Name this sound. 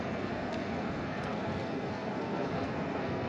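ambient noise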